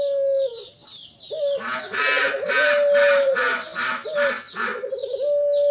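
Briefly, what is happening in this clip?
Barbary (ringneck) dove cooing over and over.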